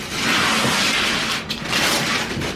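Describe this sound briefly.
Gift wrapping paper being torn and crumpled by hand, in a run of rips and rustles.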